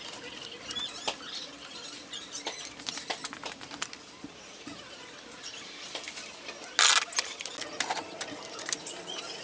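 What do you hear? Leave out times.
Scattered light clicks and taps of tools and metal parts being handled during scooter engine assembly.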